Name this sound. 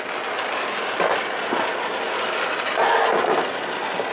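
coffee roaster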